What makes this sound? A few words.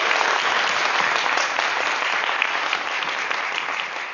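applause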